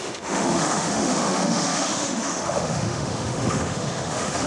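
Steady rushing outdoor noise, mostly wind buffeting the microphone, starting about half a second in.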